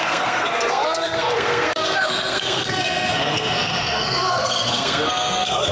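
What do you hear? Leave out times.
Game sounds of indoor basketball on a hardwood court: the ball bouncing as it is dribbled, short high squeaks of sneakers, and players' voices calling out during play.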